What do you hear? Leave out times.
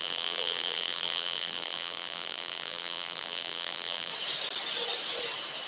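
Scroll saw running with a fine modified-geometry blade cutting through a wooden workpiece, a steady high-pitched whine over the rasp of the cut that eases and swells a little as the work is fed and turned.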